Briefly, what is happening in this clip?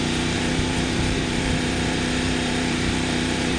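Wood-Mizer LT35 sawmill's engine running steadily.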